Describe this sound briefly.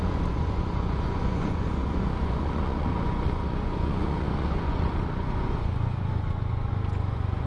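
Suzuki Smash 110 motorcycle's single-cylinder four-stroke engine running at road speed, its note shifting up and down a few times with the throttle, over a steady hiss of wind and traffic.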